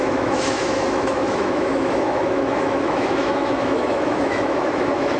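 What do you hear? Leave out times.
Hawker Siddeley H5 subway car running through a tunnel, heard from inside the car: a loud, steady rumble of wheels on rail with a motor whine that slowly rises in pitch.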